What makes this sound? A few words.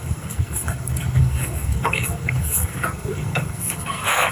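clicks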